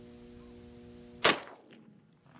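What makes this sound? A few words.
gunshot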